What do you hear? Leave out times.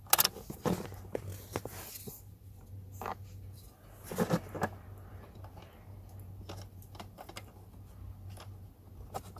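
Irregular plastic clicks, knocks and rattles of hands working at the relays in a Volkswagen Golf Mk5's relay carrier under the steering column, over a steady low hum.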